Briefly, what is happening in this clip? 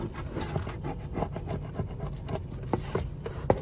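Scratch-off lottery ticket being scratched: rapid, continuous scraping strokes rubbing the coating off the play area.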